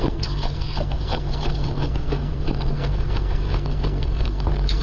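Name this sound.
ice chewing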